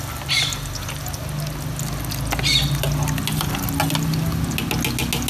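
Grated tomato being poured and scraped with a metal spoon from a plastic bowl into a steel pot of chopped vegetables; the spoon clicks against the bowl and pot a few times, then in a quick run of sharp clicks near the end.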